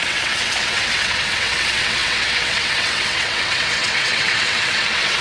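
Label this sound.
frying food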